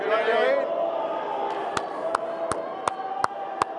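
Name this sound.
crowd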